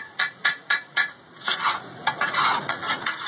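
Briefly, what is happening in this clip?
Two metal spatulas chopping and scraping fish katakut on a large flat iron griddle.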